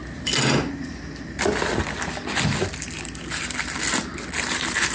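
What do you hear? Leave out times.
Hands handling and unwrapping a small paper-wrapped accessory.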